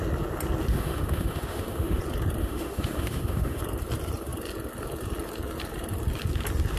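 Bicycle ridden along a paved road: an uneven low rumble of wind on the microphone and tyre noise, with a few faint clicks and rattles from the bike.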